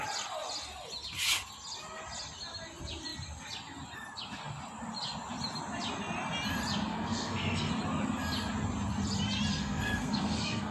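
Small birds chirping in short, repeated calls, over a low steady hum that comes in about midway. A single sharp click about one and a half seconds in.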